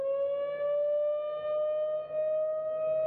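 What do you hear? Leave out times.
Thunderbolt 1000 outdoor warning siren sounding a wail in a test.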